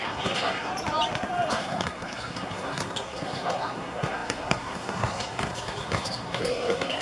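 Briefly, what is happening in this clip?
Players shouting to each other during a small-sided football game, with the ball being kicked and footsteps on the hard court, many short knocks among the voices.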